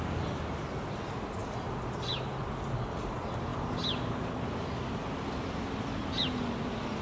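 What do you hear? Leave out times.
Road traffic.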